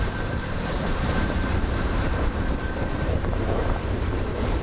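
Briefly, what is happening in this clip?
Freight train of tank cars rolling past close by: a steady rumble and clatter of steel wheels on rail.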